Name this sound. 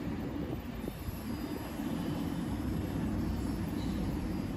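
tram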